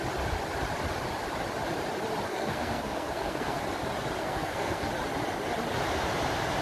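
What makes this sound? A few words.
river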